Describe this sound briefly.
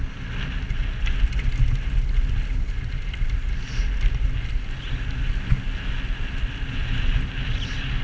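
Bicycle rolling over a leaf-strewn gravel rail bed: tyre crunch and scattered clicks and rattles under steady wind rumble on the microphone.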